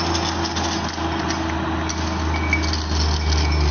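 Truck engine running with a steady low drone, a little louder from about three seconds in, with light metallic clinks from the metal ratchet and hook of a tie-down strap being handled.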